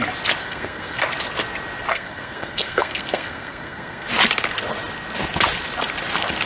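Footsteps crunching and shuffling through snow and brush in irregular steps, with one sharp knock about five and a half seconds in.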